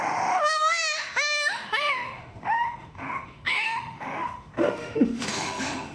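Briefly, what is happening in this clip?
Puppies whining and yipping in high, wavering cries, with a few short barks.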